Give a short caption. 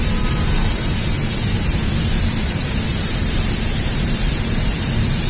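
Steady mechanical noise with a low hum throughout.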